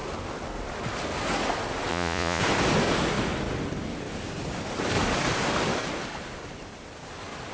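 Waves washing in, a rushing sound that swells and fades about every two and a half seconds, growing softer near the end.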